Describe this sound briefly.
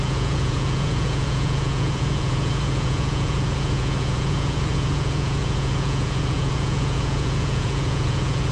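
Helicopter turbine and rotor running steadily: an unbroken low drone with a faint, steady high whine above it.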